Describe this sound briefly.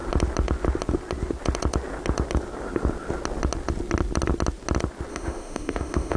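Mountain bike rattling and jolting over a rutted, muddy dirt track: a dense, irregular run of clicks and knocks over a constant low rumble of tyres on rough ground.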